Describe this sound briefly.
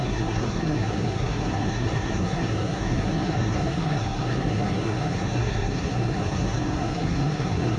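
Claas Lexion combine harvester running steadily under load while harvesting rapeseed: a low engine drone with several steady tones from the threshing machinery on top.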